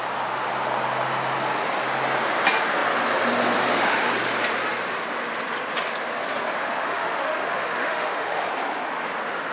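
Urban street traffic: a passing vehicle's engine and tyres swell up to a peak about four seconds in and then ease off, over a steady traffic hum. Two sharp clicks stand out, one under three seconds in and one about six seconds in.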